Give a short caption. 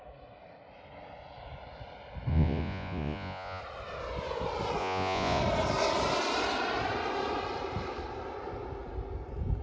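Turbine of a Tomahawk L-39 radio-controlled model jet, flying past.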